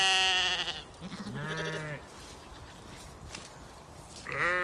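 Zwartbles sheep bleating: three separate bleats of about a second each. The second is deeper, and the third starts near the end and runs on.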